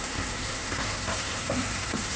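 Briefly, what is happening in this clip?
A spatula stirring chopped tomatoes into onion masala frying in a nonstick pan: a steady sizzle with irregular scrapes and taps of the spatula against the pan.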